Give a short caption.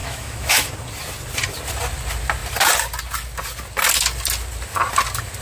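Wood being struck and split by hand.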